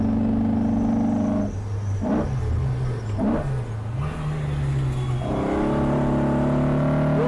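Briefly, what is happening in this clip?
Modified VW Beetle's air-cooled flat-four with twin Weber 40 IDF carburettors, through an SS143 exhaust, pulling hard through the gears.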